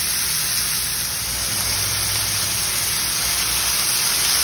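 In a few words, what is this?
frying onions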